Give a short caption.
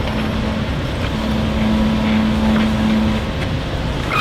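Red hydraulic floor jack being pumped by its handle to lift a car.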